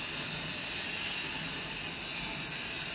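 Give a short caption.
Steady hiss with faint high-pitched whining tones running through it, like a small machine running.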